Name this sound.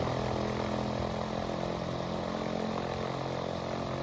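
aircraft engine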